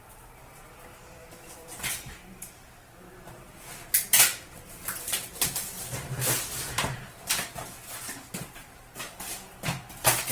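A cardboard hockey card box and its wrapped card packs being handled and opened: a run of rustles, crinkles and sharp taps that starts about three and a half seconds in, after a quiet start.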